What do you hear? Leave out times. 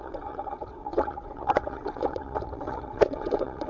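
Bicycle rolling along a rough dirt trail: a steady rushing noise.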